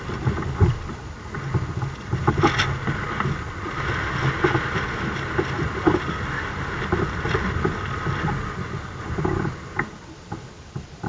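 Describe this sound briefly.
Water rushing and lapping against the hulls of a twin-kayak sailing catamaran under way.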